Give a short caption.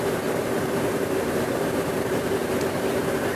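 A steady droning hum made of several held low tones over a noisy wash.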